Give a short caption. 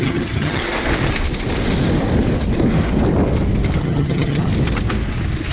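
Mountain bike riding fast down a dry dirt singletrack: wind rushing over the action camera's microphone, tyres rolling on dirt, and the bike rattling and knocking over bumps.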